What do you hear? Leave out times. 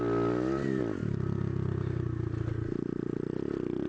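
Honda pit bike's small single-cylinder four-stroke engine running under way.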